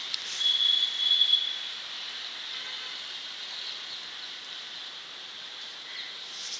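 Steady high-pitched insect chorus, with a louder single high buzz about half a second in that lasts a little over a second. A short click comes just before it.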